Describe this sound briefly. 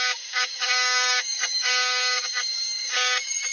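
Oscillating multi-tool cutting into engineered wood floorboards in a series of short runs, its high whine wavering as the blade bites.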